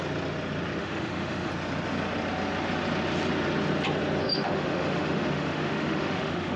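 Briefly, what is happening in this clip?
Vehicle engine running steadily, with a few sharp clicks and knocks over it.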